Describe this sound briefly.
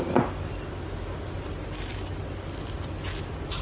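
Fingers poking, pressing and stretching slime, making scattered sharp clicks and pops.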